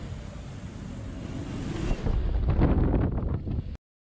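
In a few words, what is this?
wind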